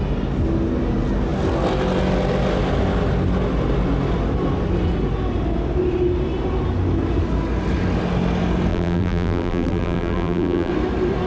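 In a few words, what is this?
vehicle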